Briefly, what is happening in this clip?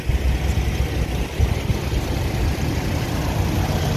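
Low, steady vehicle engine rumble.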